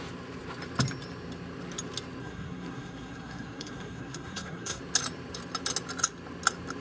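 Small steel fastening hardware (bolts, nuts and washers) clinking as it is handled: one clink about half a second in, then a quick run of light metallic clicks in the second half, over a steady low hum.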